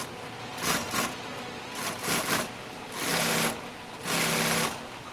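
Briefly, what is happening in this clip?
Industrial sewing machines stitching car-interior leather in short start-stop runs.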